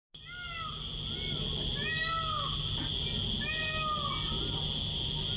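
Steady high-pitched insect drone with a low hum beneath, and two short runs of animal calls, each rising then falling in pitch, about two and four seconds in. The sound cuts in just after the start.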